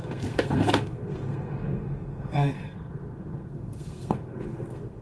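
Hands handling a watch's packaging: a few clicks and knocks with faint rustling as a watch box is slid out of its plastic sleeve and opened, over a low steady hum.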